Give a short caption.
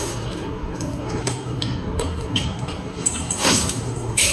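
A person eating noodles: a metal fork clinking and scraping on a steel platter, with slurping and chewing in short, irregular bursts.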